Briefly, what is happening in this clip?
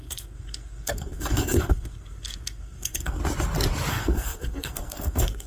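A blade cutting through packing tape on a mail package and the package being pulled open: irregular scrapes, clicks and rustles of cardboard and wrapping.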